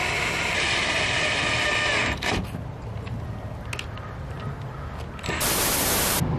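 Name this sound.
rotary tool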